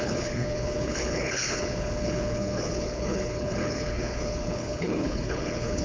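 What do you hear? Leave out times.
Steady hum of equipment in a treatment room.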